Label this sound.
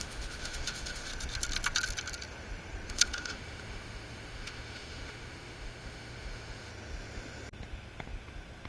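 sand scoop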